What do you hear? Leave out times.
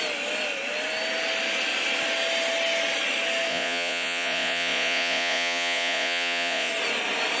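HomeRight Command Max HVLP paint sprayer running as it sprays: a steady turbine whine with rushing air, its pitch dipping briefly several times.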